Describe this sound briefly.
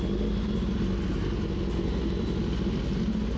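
Kawasaki Ninja ZX-10R's inline-four engine running at low speed through slow traffic, a loud, steady low rumble.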